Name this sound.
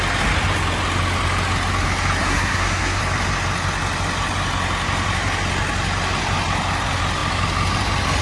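diesel engine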